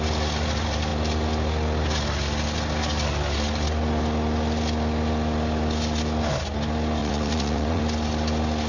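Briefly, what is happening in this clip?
Trailer wood chipper's engine running steadily at high speed, its pitch sagging briefly a few times as limbs and brush are fed in and load it down, with scattered cracks and knocks from the material going through. The mini skid steer's engine runs alongside.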